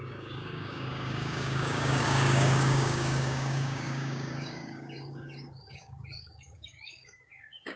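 A motor vehicle's engine grows louder over about two seconds, then fades away over the next three as it passes by. Small birds then chirp, and there is a sharp click near the end.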